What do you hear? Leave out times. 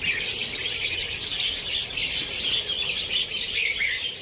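A flock of budgerigars chattering and warbling continuously in dense high chirps.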